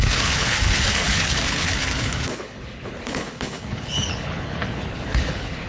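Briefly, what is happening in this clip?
Fireworks display: aerial shells bursting in sharp bangs and deeper thumps.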